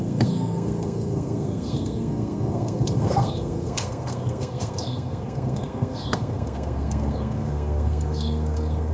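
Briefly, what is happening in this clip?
Wood fire burning with irregular sharp crackles and pops, and small birds chirping in the background.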